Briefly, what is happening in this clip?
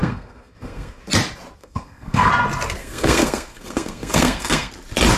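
Irregular thumps, knocks and crunching as rotted wood and a wooden panel are pried and pulled loose by hand.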